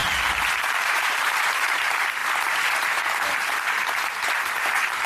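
Studio audience applauding steadily, greeting a box that has just been opened.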